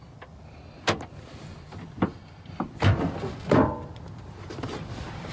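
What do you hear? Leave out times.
Clicks and knocks of a pickup truck's door being worked.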